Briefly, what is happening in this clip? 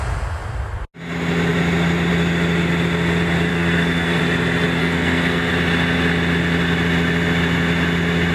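Steady cabin drone of a Dash 8 Q400's turboprop engines and propellers in cruise, a loud, unchanging low hum heard from inside the passenger cabin.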